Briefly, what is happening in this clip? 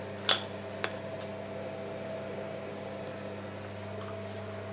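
Metal teaspoon clinking and scraping against a ceramic mug of scrambled egg.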